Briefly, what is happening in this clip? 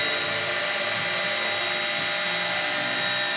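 Lobo dual 45-degree cut-off saw with its motors running, a steady whine with a few fixed high tones.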